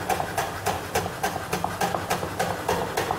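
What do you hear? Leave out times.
Kitchen knife slicing lemon peel finely on a wooden cutting board.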